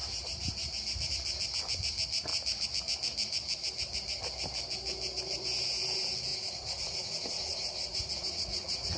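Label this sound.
insects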